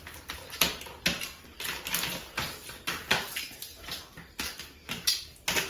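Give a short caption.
Close-up eating sounds: wet chewing and lip smacking, with fingers squishing and scooping rice and curry on a steel platter, making a run of short irregular clicks and smacks.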